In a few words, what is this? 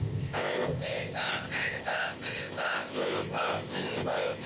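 breathing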